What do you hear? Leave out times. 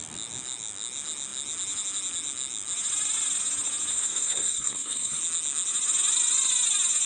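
Drag of a big spinning reel ticking in a fast, high buzz as a hooked fish takes line. A few short spurts come first.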